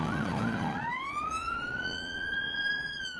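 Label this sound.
siren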